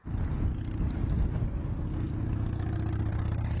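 Steady low rumble of road traffic, starting abruptly a moment in and holding an even level.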